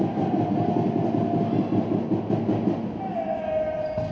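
Crowd of handball spectators cheering and shouting in a sports hall, echoing, with a long drawn-out call sliding slightly down in pitch over the last second and a half.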